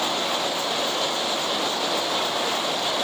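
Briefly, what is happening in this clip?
John Deere 70 two-cylinder tractor pulling an International 990 haybine through standing hay, heard from the tractor seat. The haybine's reel, sickle and conditioner give a steady mechanical clatter and rattle over the engine running under load.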